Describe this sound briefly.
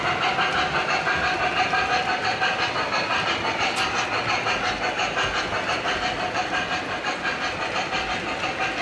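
MTH model train's freight cars rolling past on the track, a steady rumbling clatter of metal wheels over rail joints.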